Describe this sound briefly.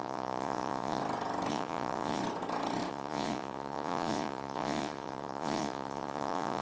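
Honda Ruckus 49cc four-stroke single-cylinder scooter engine running with no exhaust fitted and the airbox removed, a loud rapid popping.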